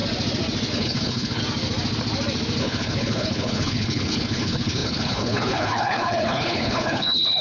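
An engine runs steadily close by with a fast, even pulse, under the voices and shouts of a crowd. Near the end a whistle gives one short, high blast.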